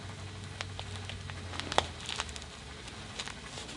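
A few faint crinkles and ticks from a clear plastic bag of potting soil handled in the hands while a syringe is pushed into it.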